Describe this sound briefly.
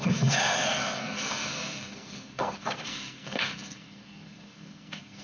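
Sheets of paper being moved and slid across a desk.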